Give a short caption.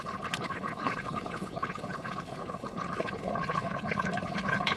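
Wood-fired samovar boiling.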